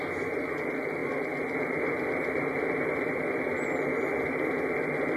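Steady shortwave static from an RTL-SDR Blog V3 receiver tuned to the 40 m amateur band, heard through a laptop speaker with no station transmitting. The hiss is dull, cut off above about 2.5 kHz by the receiver's narrow voice filter.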